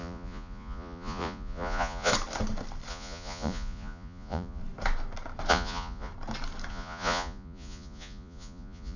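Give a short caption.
Cardboard and foil pack wrappers being torn open and crinkled as Upper Deck hockey card blaster boxes and packs are opened by hand, in irregular sharp rips and rustles.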